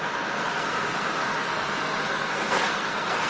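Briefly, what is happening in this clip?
Snow shovel scraping over a snow-covered sidewalk several times, the first stroke the loudest, over a steady background noise.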